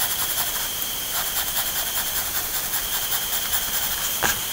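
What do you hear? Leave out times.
Graphite pencil scratching on drawing paper in quick, short hatching strokes, faint and close. A faint high steady whine comes and goes in the background.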